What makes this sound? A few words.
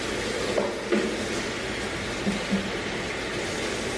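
food preparation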